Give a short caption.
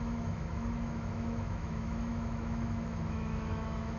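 Loader's diesel engine running steadily, heard from inside the cab, with a steady hum and whine.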